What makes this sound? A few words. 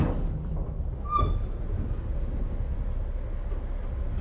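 truck engine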